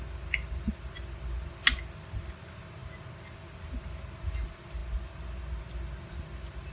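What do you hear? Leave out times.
Scattered small metallic clicks and clinks of a screwdriver working the terminal screws of a plastic generator-cord plug, with now and then a sharper click, over a steady low hum.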